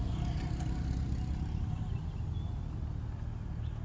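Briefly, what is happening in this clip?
Steady rumble of a moving vehicle heard from on board, engine noise mixed with wind on the microphone.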